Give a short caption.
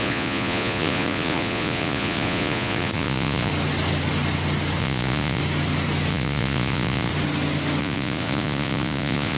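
PE film recycling and washing line running: a steady low hum of its electric motors under the rushing and splashing of wash water.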